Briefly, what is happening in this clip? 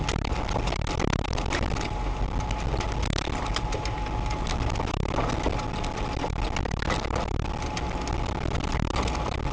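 Off-road vehicle's engine and drivetrain running steadily while driving over a rough, snowy dirt track, heard through a mounted camera as a continuous low rumble. Scattered knocks and rattles come from the bumps, and a thin steady whine runs underneath.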